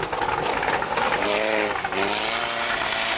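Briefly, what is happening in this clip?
Off-road race buggy's engine running at idle with a dense, rapid rattle.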